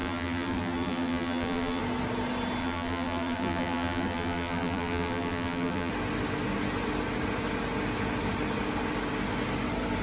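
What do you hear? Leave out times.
Polypropylene melt-blown filter cartridge production line running.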